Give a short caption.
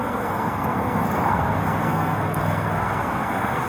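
Steady outdoor hum like distant road traffic, with a few sharp clicks of hands slapping and gripping a replica Springfield 1903A3 drill rifle as it is handled and spun.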